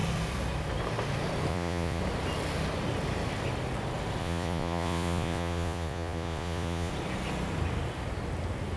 Birds singing, Chicken sounds, Small fishing port
Zoom H2n MS+XY
Liuqiu Township, Pingtung County, Taiwan, 2 November, 08:43